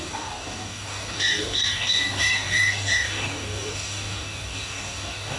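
A bird calling outdoors: a faint run of about six short, evenly repeated high notes, roughly three a second, lasting about two seconds, with a brief falling whistle near the end.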